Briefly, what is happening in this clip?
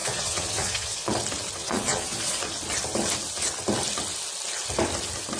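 Thick chicken curry gravy sizzling in a pan while a spatula stirs it, with a steady hiss. The spatula knocks sharply against the pan half a dozen times.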